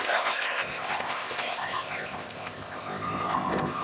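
Several voices of youth soccer players and sideline spectators shouting and calling out at once across an outdoor field, with a long steady high tone near the end.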